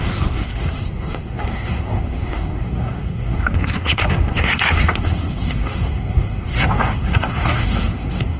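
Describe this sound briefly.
Glossy pages of an album's photo book being turned by hand: quiet, occasional paper swishes and small taps of fingers on the pages.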